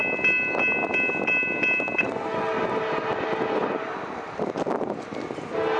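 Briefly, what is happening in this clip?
A grade-crossing bell rings steadily in even, repeated strokes.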